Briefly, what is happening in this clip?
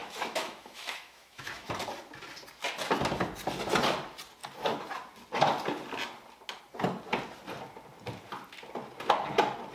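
Irregular clicks, knocks and scrapes of a hard plastic heater housing being worked loose and handled.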